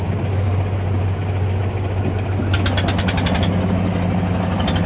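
Fishing boat's diesel engine running with a steady low drone. About halfway through there is a second or so of rapid clattering.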